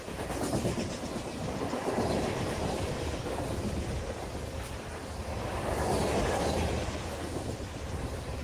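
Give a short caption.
Freight train of tank cars and covered hoppers rolling past at close range.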